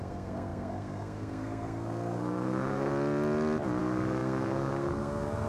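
Suzuki SV650 V-twin exhaust, miked close to the muffler, accelerating. The revs climb steadily and drop sharply at an upshift about three and a half seconds in, then climb again to another shift near the end.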